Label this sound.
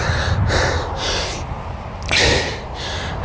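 breathing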